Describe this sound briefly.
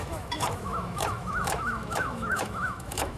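Cleaver-style knife chopping crispy pork belly on a plastic cutting board.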